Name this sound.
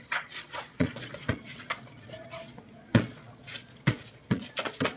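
knocks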